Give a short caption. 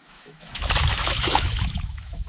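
A hooked flathead thrashing at the surface as it is scooped into a landing net: two loud bursts of splashing water. After them come a few sharp knocks as the net is brought aboard onto the deck.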